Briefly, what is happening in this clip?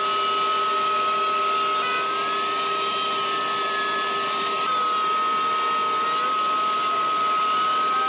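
A few light knocks and taps.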